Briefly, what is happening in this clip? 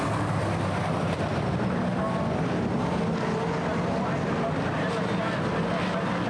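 Engines of a pack of winged dirt-track race cars racing together, several overlapping engine notes rising and falling in pitch as the cars accelerate and back off around the oval.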